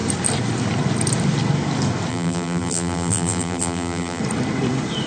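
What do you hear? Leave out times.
A long-tailed macaque eating fruit: scattered light clicks and taps of chewing and handling over a steady outdoor hiss.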